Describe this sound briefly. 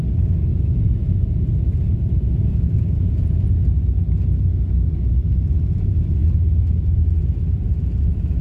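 Jet airliner cabin heard from a window seat over the wing while the aircraft rolls on the ground: a loud, steady low rumble of the engines and wheels.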